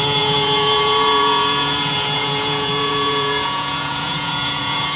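CNC milling machine cutting an aluminium part with an end mill under flood coolant. A steady whine of several held tones from the spindle and cut runs over the hiss of the coolant spray, and one of the tones drops out a little past halfway.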